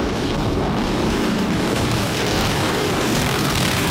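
A group of motorcycles riding by on a highway, their engines running loud and steady.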